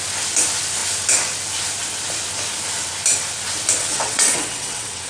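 A metal spatula scraping and knocking against a metal kadhai about six times as chopped onion, tomato and peanuts sizzle in oil, being stirred and mashed. Under the strokes, a steady sizzling hiss.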